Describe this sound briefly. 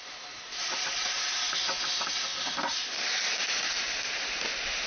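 A few clicks and knocks of cookware being handled.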